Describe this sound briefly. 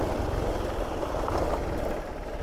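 Single-cylinder Yamaha FZ motorcycle engine running steadily at low speed on a rough dirt road, picked up by a camera on the bike.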